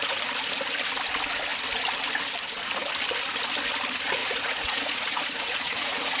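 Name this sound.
creek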